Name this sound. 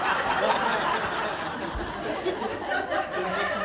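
audience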